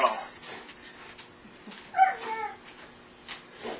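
Short-coated Bouvier puppy giving one brief, high whimper about two seconds in.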